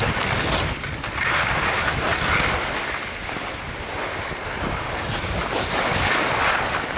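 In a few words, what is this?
skis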